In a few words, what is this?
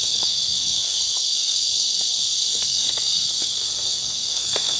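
insects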